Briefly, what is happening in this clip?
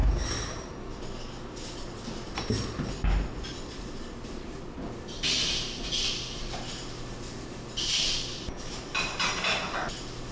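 Restaurant kitchen prep.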